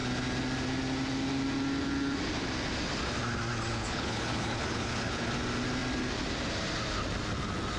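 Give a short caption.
Go-kart engine running at racing speed, its pitch climbing steadily along the straights and dropping back off-throttle for the corners, several times over, over a constant rush of wind and engine noise.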